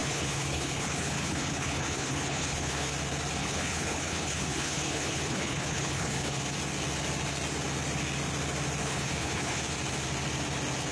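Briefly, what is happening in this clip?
A boat's engine running steadily.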